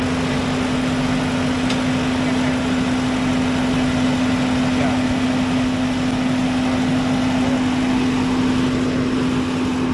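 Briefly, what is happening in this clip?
Heavy equipment engines running with a steady drone and a constant hum as a telehandler forklift crawls up the tilted bed of a rollback truck.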